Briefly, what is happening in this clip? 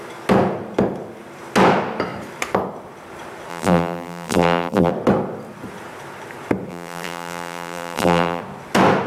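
Butcher's meat cleaver chopping goat meat and bone on a wooden chopping block.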